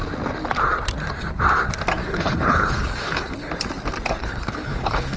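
Mountain bike descending a dirt trail at speed: tyres rolling over dirt and roots, with the bike's frame and chain rattling and many sharp knocks over bumps.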